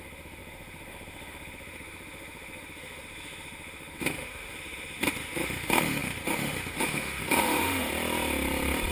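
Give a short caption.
Dirt bike engine heard from the rider's helmet.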